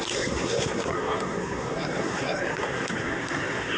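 Chatter of many people talking at once in the background, with no single voice standing out, and a few faint clicks.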